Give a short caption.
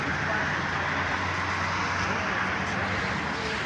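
Road traffic with a steady low engine hum running underneath.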